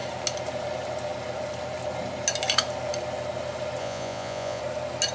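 Seasoned raw shrimp being tipped from a glass bowl into a pot of simmering greens, with short clinks of glass against the pot's rim: once at the start, a quick run about two and a half seconds in, and twice near the end. A steady hum runs underneath.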